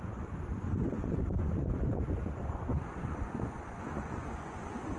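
Wind buffeting the microphone in uneven gusts, a low rumble that is strongest a second or two in.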